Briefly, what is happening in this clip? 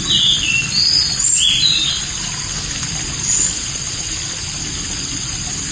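Steady high-pitched insect drone with a few short, falling bird calls over it.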